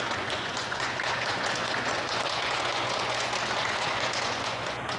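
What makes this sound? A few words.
applause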